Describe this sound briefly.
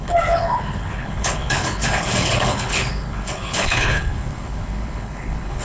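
Steel kitchen utensils clinking and clattering: a single click early.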